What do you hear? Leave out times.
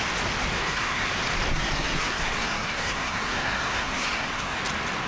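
Steady hiss of rain.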